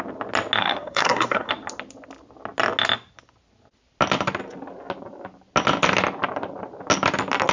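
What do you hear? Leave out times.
Glass marbles rolling and dropping through the carved channels and tunnels of solid beech-wood Cuboro blocks.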